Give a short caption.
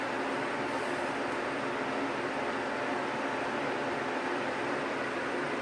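Steady, loud hiss with a faint, thin high-pitched whine above it and a low hum beneath.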